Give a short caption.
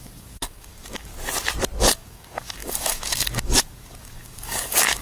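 Thick pink slime being poked, squeezed and folded by hand, making an irregular run of sticky crackling and squelching pops.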